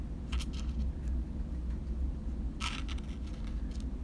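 Small die-cut cardstock pieces handled with fingertips on a craft mat: a couple of short, light clicks and rustles, about half a second in and again near three seconds.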